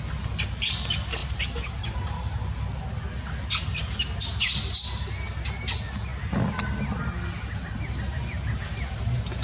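Short, sharp high-pitched animal chirps and squeaks in two quick clusters, the loudest about five seconds in, with a brief falling call near the end.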